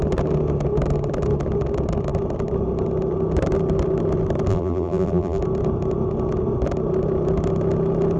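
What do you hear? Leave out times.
Small motorcycle engine running steadily while riding along a road.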